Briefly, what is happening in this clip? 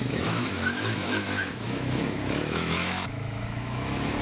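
Suzuki supermoto motorcycle drifting in tight circles on a concrete driveway: the engine revs rise and fall again and again as the rear tyre spins and slides, over a steady hiss of tyre scrub.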